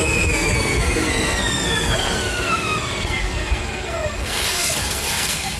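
Washing machine drum spinning down after a spin: the motor's whine falls steadily in pitch over a low rumble until the drum stops. A rushing noise comes in just before it stops.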